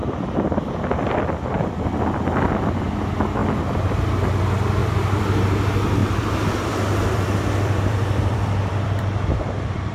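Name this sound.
diesel locomotive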